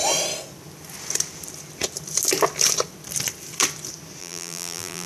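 Iceberg slime being squished and pressed by hand, with a soft squelch at first and then a string of sharp pops and crackles in the middle.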